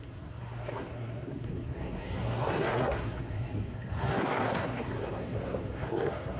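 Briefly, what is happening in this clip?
A small boat engine running steadily at a distance as a low pulsing hum, with water washing in three slow swells.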